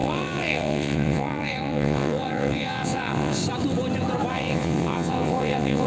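Motocross dirt-bike engines revving up and falling back again and again as the bikes run the track, with a steady rumble of engine noise beneath.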